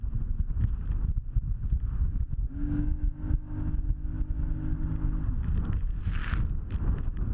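Jet ski engine running under way, mixed with heavy wind buffeting on the microphone. A steady engine tone stands out from about two and a half to five and a half seconds in, and a short hiss follows about a second later.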